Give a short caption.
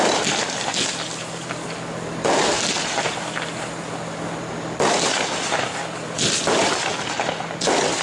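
Consumer aerial fireworks, a multi-shot cake, firing a long run of shells.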